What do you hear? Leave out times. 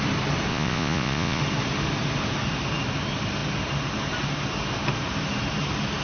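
Heavy downpour in a thunderstorm: a steady wash of rain noise mixed with city traffic noise from the wet roads.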